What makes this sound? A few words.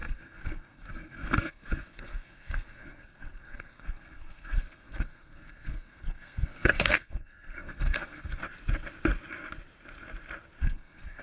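footsteps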